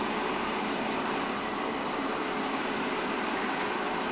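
Steady whirring hiss of the Omega Super Charger compressor's cooling fan, with a faint low hum. The pump itself has shut off at its set fill pressure.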